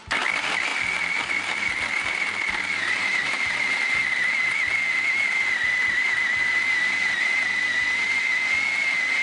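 Hamilton Beach food processor motor running steadily with a high whine, grinding chunks of beef and chorizo into ground meat.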